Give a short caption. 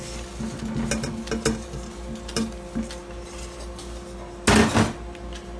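Kitchen clatter of a stainless steel mixing bowl and a wooden spoon knocking against a glass baking dish as sweet potato chunks are tipped and pushed into it: scattered sharp knocks.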